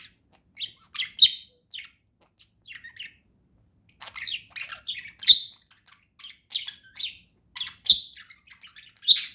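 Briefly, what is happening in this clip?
Budgerigar warbling: a near-continuous chatter of short chirps, clicks and squeaks.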